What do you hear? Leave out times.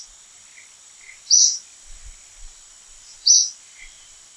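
A bird chirping.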